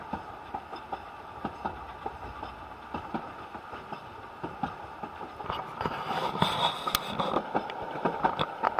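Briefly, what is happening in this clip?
Narrow-gauge steam railway carriage rolling along, heard from inside: a steady rumble with irregular wheel clicks and rattles.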